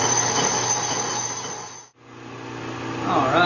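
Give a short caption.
Metal lathe boring a cast iron part with a homemade boring bar tipped with carbide from a broken end mill, the machine running steadily with a constant high whine.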